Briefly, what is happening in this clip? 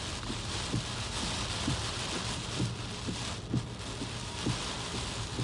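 Heavy rain pelting a car's windshield and roof, heard from inside the car: a steady, dense hiss broken by frequent sharp thuds at an irregular pace.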